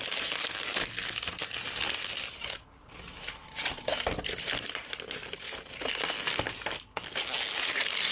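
Christmas wrapping paper being crumpled and torn by hand as a present is unwrapped. The rustling comes in several bursts, with short pauses about three seconds in and near the end.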